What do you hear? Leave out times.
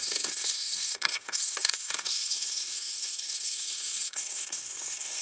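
Sandpaper, 100 grit, rubbed by hand on 3D-printed plastic parts. It starts with quick rasping back-and-forth strokes.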